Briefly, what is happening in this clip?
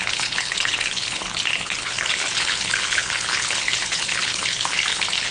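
Rice-ball arancini deep-frying in hot oil in a wok, a steady crackling sizzle.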